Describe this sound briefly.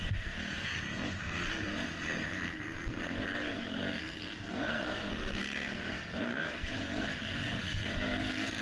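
Motocross dirt bike engine at race pace, revving up and dropping again and again through the gears, heard from the rider's helmet. A few sharp knocks come over the engine.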